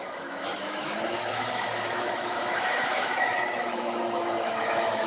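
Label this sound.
haul truck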